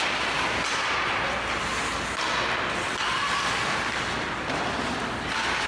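Ice hockey play echoing in an arena: sharp clacks of sticks on the puck and the puck striking the boards, seven knocks scattered irregularly over a steady background hum.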